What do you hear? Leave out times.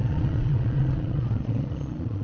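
Motorcycle engine running steadily, heard from on the bike, with surrounding street traffic.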